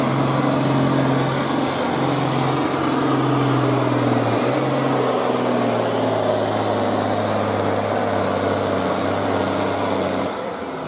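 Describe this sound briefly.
International Harvester 1086 tractor's turbocharged six-cylinder diesel running hard under load while pulling a weight-transfer sled. Its note drops a little in steps as the sled's load builds.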